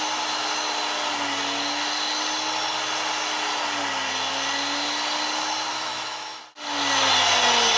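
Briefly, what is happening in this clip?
Tool and cutter grinder running, its wheel grinding a flat onto a carbide rod blank: a steady machine sound with a tone that slowly wavers.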